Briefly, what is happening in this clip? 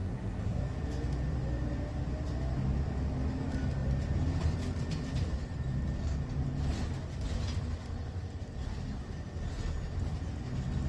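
Scania L94UB bus heard from inside the cabin while driving.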